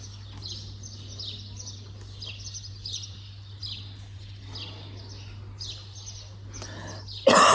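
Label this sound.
bird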